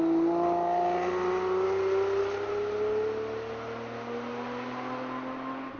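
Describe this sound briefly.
Jaguar XJC's V12 engine, on its new exhaust, accelerating past; the engine note rises steadily in pitch as the car pulls away and fades.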